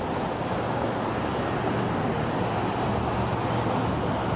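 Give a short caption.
Boeing 777-300ER's two GE90-115B turbofans at takeoff thrust during the takeoff roll.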